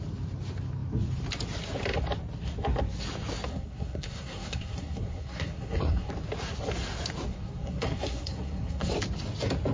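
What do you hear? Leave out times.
Wrench and metal brake parts clinking and knocking now and then as the lines and fittings of a brake master cylinder are worked, over a low steady hum.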